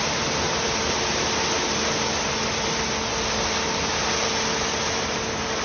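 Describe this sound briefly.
Ferry propeller wash churning and rushing behind the stern as the vessel pulls away, over a steady machinery hum from the ship's engines with a constant low tone.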